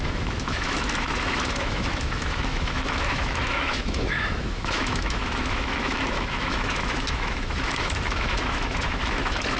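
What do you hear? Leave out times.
Polygon Siskiu N9 full-suspension mountain bike descending a dirt trail at speed: wind buffeting the camera microphone over tyre noise on dirt, with frequent short knocks and rattles from the bike over bumps and jumps.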